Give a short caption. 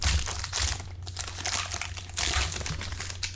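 A Panini Playbook football card pack's wrapper being torn open and crinkled by hand.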